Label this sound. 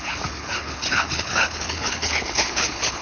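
footsteps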